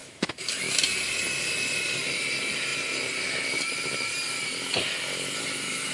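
Mini RC toy helicopter's small electric motor spinning up about half a second in, just after a click, then running with a steady high whine and buzz of the rotors.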